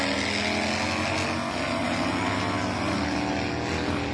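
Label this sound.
engine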